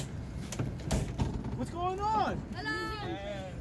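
Two long, drawn-out shouted calls from young men on the platform, the first rising and falling about two seconds in, the second held and then falling away. Before them come a few sharp knocks, and a low rumble runs underneath.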